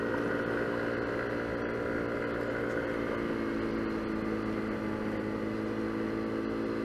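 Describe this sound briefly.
Motor scooter engine running under way, its pitch rising and falling gently with the throttle.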